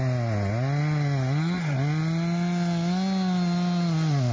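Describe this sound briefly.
Husqvarna 365 two-stroke chainsaw running at full throttle while cutting into the thick trunk of a rain tree.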